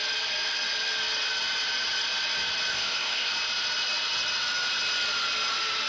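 Motor-driven net winch running with a steady, loud high-pitched whine whose pitch sags slowly a little lower.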